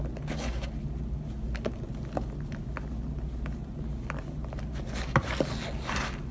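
Packed chunks of Foca powdered laundry detergent mixed with baking soda crunching and crumbling in a hand, with scattered soft crackles and the hiss of falling powder. The loudest crumbling comes in a burst about five seconds in.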